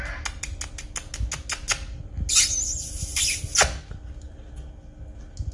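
A British kitten playing with a feather wand toy on a plastic windowsill: a quick run of light taps and clicks, several a second, then a rustling scrape lasting about a second and a half, and a few more taps near the end.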